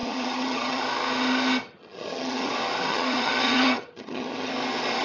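Hunter carbide cutter on a boring bar taking big shavings from the inside of a dry ash blank spinning on a lathe: a steady cutting noise in three passes of about two seconds each, with brief breaks between them.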